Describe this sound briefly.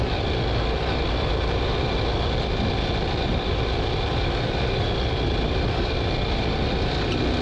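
Honda CT125's 125 cc air-cooled single-cylinder four-stroke engine running steadily while riding on a dirt track, heard from a camera mounted by the front wheel, mixed with wind and tyre noise.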